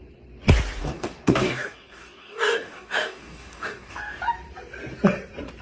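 Two sharp hits, the first the loudest sound here, about half a second apart near the start, then a woman laughing hard in repeated bursts.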